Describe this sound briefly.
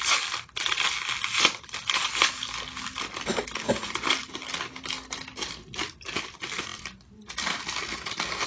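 Close rustling and crinkling with many small irregular clicks.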